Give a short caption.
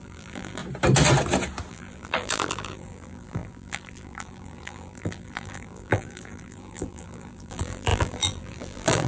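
Metal spoon stirring a thick powdered-sugar glaze in a ceramic bowl, with irregular clinks and scrapes of the spoon against the bowl.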